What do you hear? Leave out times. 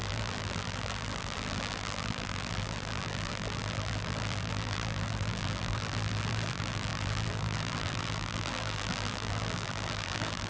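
Yellowstone's Mud Volcano vent giving off steam: a steady rushing noise with a low rumble underneath, mixed with wind on the microphone.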